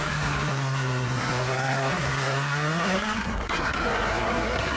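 Sport bike engine heard from the rider's helmet camera, holding steady revs through a bend, then revving up about three seconds in. The revs break off briefly, as at a gear change, and climb again from a lower pitch as the bike accelerates out of the corner.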